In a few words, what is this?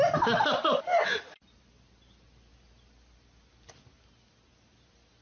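dog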